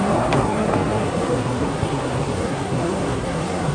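Steady drone of a car on the move, heard from inside the cabin: engine and tyre rumble under a noisy hiss.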